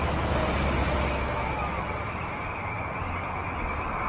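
Low rumble of a vehicle passing on a nearby highway, easing off near the end, under the steady tinny hiss of a drive-in theater speaker.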